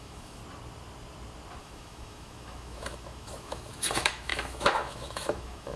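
Paper pages of a large, thick dictionary being handled and turned: a few short, crisp rustles starting about halfway through, the loudest a little after the middle.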